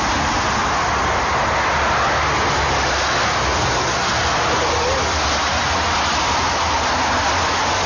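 Jet engine noise of a four-engined airliner coming in to land, played from a video clip over the lecture hall's loudspeakers: a loud, steady roar.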